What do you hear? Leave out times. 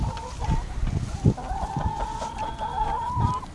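A flock of laying hens clucking and calling.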